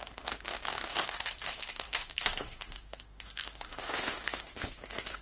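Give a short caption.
Board-game pieces being handled out of their box.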